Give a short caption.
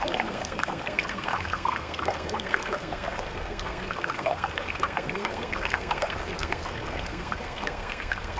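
Steady running water, trickling with a dense patter of small splashes.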